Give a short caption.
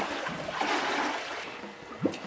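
Shallow water splashing and sloshing around a person's legs as they wade.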